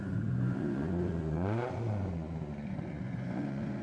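Race car engine revved repeatedly on the throttle while the car stands still, its pitch climbing and falling several times, with the highest rev about halfway through.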